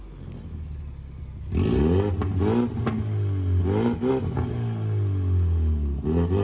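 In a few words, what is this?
car exhaust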